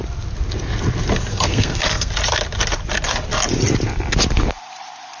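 Honda scooter's small engine running at low speed, with many sharp clicks and rattles from the bike jolting over a rough dirt path. It stops abruptly about four and a half seconds in, leaving only a faint hush.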